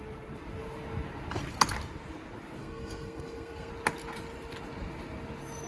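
Station platform ambience beside a standing passenger train: a low rumble with a faint steady hum, and two sharp knocks, about one and a half seconds in and about three and a half seconds in.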